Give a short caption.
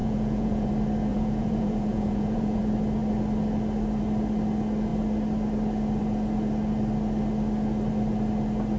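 Steady hum and hiss of a parked patrol car idling, heard from inside the car.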